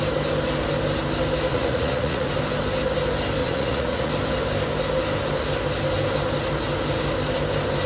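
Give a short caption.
Probat Probatone P12 Series 2 drum coffee roaster running steadily during a roast, a constant mechanical hum with a fine rapid flutter low down.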